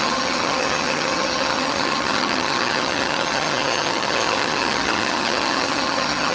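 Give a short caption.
Upright carpet washer running steadily as it is pushed over carpet: a constant suction-motor noise with a steady whine.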